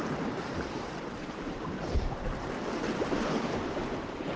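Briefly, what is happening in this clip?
Sea surf washing over shore rocks, with wind gusting on the microphone.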